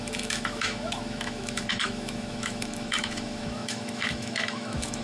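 Hard, brittle nut praline (set caramelised sugar with roasted nuts) being snapped and broken apart by hand: a run of sharp, irregular cracks and crunches, the loudest right at the start and about half a second in.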